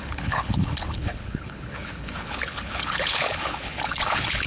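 Live catfish thrashing in a bucket of muddy water, with short, irregular splashes and sloshes; the strongest come about half a second in and in a cluster after three seconds.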